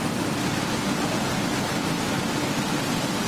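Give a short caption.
Water churning and spraying in the tank of a stainless-steel ginger washing machine, a steady rushing noise over a constant machine hum.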